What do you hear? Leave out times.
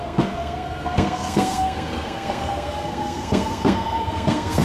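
JR West 281 series Haruka limited express pulling out of a station. Its electric traction motors whine, rising steadily in pitch as it gathers speed, and the wheels clatter over rail joints in regular pairs of sharp clicks as each bogie passes, over a low rumble.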